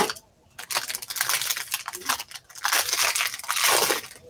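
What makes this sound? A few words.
card pack wrapper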